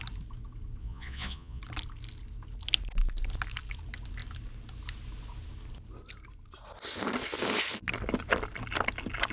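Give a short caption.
Close-miked eating sounds: creamy bacon pasta being slurped and chewed wetly, with clicks of chopsticks and a spoon. A few louder slurps stand out.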